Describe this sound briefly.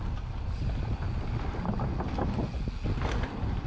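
Wind rushing over the microphone of a mountain bike descending a dry, dusty dirt trail, mixed with tyre and drivetrain noise and a few sharp rattles from the bike.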